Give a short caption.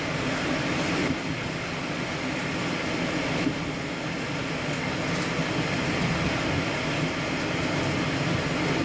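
Taiwan Railways DR2700 diesel multiple unit running along the track, heard from on board: a steady diesel engine drone with wheel and rail noise.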